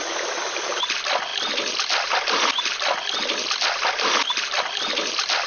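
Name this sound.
water splashing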